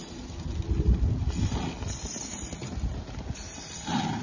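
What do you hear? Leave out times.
Food sizzling on a gas grill: a hiss that swells and fades several times over a low rumble.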